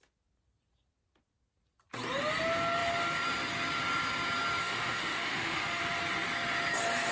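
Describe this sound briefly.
Shark Rotator NV-series upright vacuum cleaner: a few light handling clicks.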